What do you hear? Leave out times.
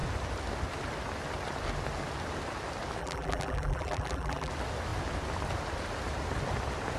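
Steady heavy rainstorm, an even hiss of rain falling on surfaces.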